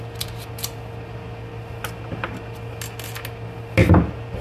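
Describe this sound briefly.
Metal scraping as a small DC motor's housing is worked apart with hand tools.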